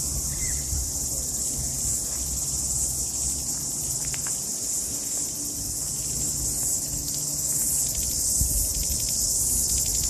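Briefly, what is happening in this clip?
A steady, high-pitched chorus of insects shrilling in the grass.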